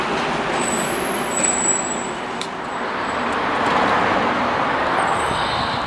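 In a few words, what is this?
traffic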